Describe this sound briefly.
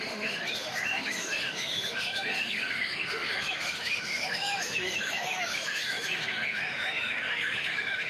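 Caged white-rumped shamas (murai batu) singing against one another in a songbird contest: a dense, continuous tangle of overlapping whistles, trills and chattering phrases from many birds at once.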